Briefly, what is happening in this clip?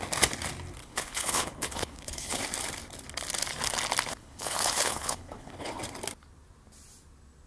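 Plastic carrier bag and paper food wrappers crinkling and rustling as McDonald's takeout is unpacked and set out by hand, with sharp crackles and a few clicks of items being put down.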